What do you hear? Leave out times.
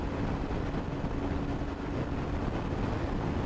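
2005 Yamaha YZF-R6's 600 cc inline-four running steadily at freeway speed.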